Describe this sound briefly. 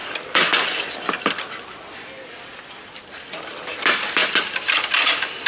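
Fast foosball play on a Bonzini table: rapid sharp clacks and knocks as the ball is struck by the players on the rods and bangs off the table walls. The clacks come in quick flurries.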